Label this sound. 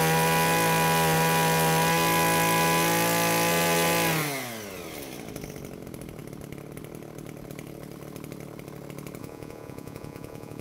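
brush cutter engine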